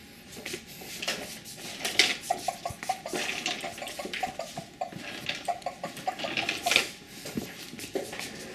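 Plastic pull-along toy chicken rolling over a hardwood floor on its string, clicking and clattering irregularly as it is tugged along.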